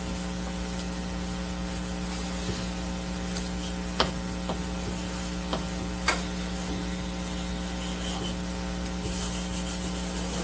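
Steady electrical mains hum, with a handful of faint clicks near the middle.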